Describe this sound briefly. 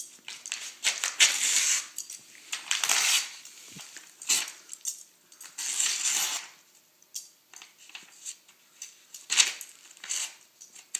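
A greyhound pawing and clawing at a sheet of printer paper and tearing it.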